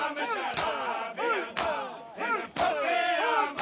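A crowd of men chanting a noha in unison, voices rising and falling together, while they beat their chests in matam: a sharp chest-slap lands about once a second.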